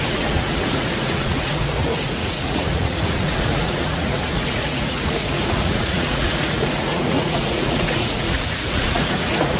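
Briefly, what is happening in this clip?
Steady rain, an even hiss that does not let up.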